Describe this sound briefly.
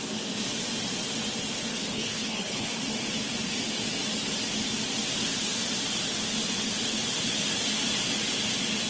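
N scale model trains running on Kato track: a steady whir of small motors and wheels on rail.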